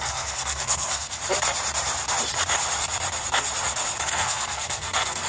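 Steady hiss of static, with a scatter of faint crackles through it.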